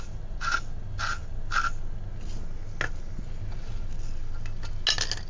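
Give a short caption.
Hand-turned spice mill grinding seasoning over a pan.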